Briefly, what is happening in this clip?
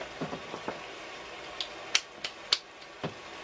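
Onions, mushrooms and oysters simmering in a cast-iron Dutch oven, a steady bubbling hiss.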